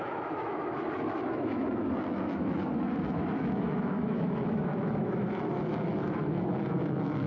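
USAF F-35A's single Pratt & Whitney F135 afterburning turbofan running in afterburner as the jet climbs steeply away: a loud, continuous jet rumble whose pitch sinks over the first few seconds.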